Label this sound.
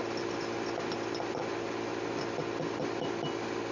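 spoon in cup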